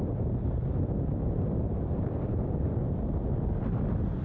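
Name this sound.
wind noise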